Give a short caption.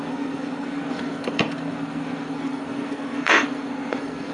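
Steel parts of an old metal lathe handled and worked by hand: scattered metallic clicks and knocks.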